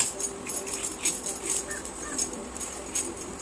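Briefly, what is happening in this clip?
Scraping and clicking of a vegetable's skin being peeled against an upright bonti blade, a run of short irregular ticks as strips come away.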